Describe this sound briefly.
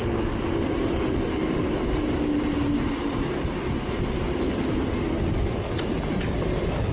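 Electric bike with a 1500 W rear hub motor being ridden: wind rumbling on the microphone and tyre noise on the road.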